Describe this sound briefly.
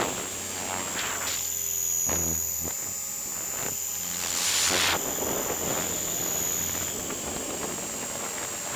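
Align T-Rex 500 electric RC helicopter in flight, heard from a camera on its nose: a steady high whine and a low drone over wind rushing on the microphone, louder at times as it manoeuvres.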